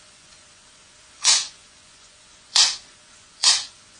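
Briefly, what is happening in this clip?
Hinged lid of a JLab JBuds Air ANC earbud charging case snapping shut and open, five sharp snaps at uneven intervals, each dying away quickly.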